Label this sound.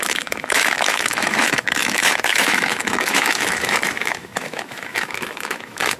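plastic bag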